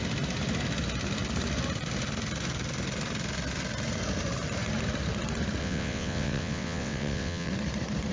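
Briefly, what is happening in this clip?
Several classic motorcycle engines running at idle close by, a steady dense engine sound.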